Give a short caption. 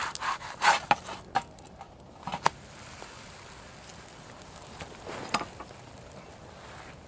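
Pancake batter frying in hot oil in a frying pan over a small wood-burning stove: a steady sizzle, broken by sharp clicks and scrapes.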